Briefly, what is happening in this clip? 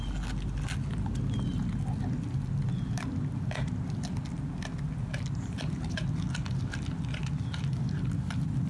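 A dog chewing raw young beef ribs, the soft rib bones crunching in sharp, irregular cracks over steady low gnawing and chewing noise.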